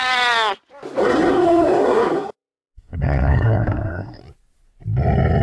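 Animal calls: a cat's drawn-out yowl falling in pitch, then a harsh growl and two long, deep roars like those of a big cat.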